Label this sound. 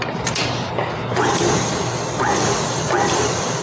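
stand mixer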